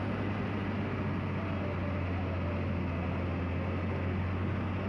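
Bus engine droning steadily with road noise, heard from inside the moving bus.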